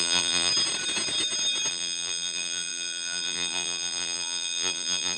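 Electric fire alarm bell of a fire detection and alarm system ringing loudly and without a break, set off by a smoke detector that has sensed smoke.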